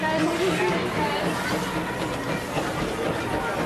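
Open passenger cars of the Disneyland Railroad park train rolling slowly past, wheels clacking on the rails, with people's voices over it.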